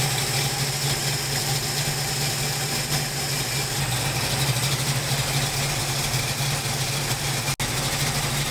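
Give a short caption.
Ford V8 engine idling steadily, with its base ignition timing set to 10 degrees before top dead center.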